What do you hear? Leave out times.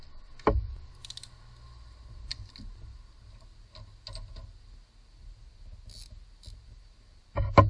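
Hand tools and metal engine parts being handled, giving irregular clinks, clicks and knocks with rustling handling noise.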